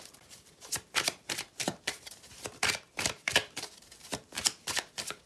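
Tarot cards being shuffled by hand: a quick, irregular run of crisp card flicks and snaps.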